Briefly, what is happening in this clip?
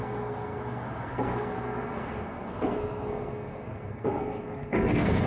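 Distant pile driving at a railroad bridge.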